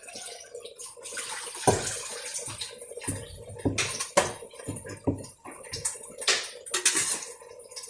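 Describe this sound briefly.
Kitchen sink tap running while a pan is rinsed, with knocks and clatter of cookware against the sink.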